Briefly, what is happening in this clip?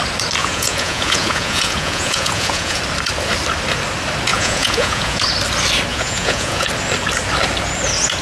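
Sharp, irregular clicks and crackles of grilled prawn shells being cracked and peeled apart by hand, with faint bird chirps in the background.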